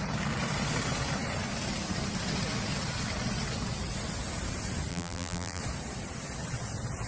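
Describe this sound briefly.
Burning oil storage tank and the fire hose's water jet spraying it: a loud, steady rushing noise.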